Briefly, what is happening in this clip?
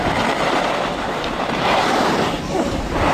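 Skis sliding and scraping over groomed snow, with wind rushing over the microphone.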